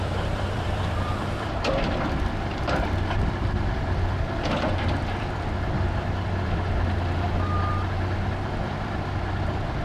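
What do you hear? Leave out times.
Heavy diesel machinery running steadily: a Cat log loader working its grapple beside a loaded logging truck.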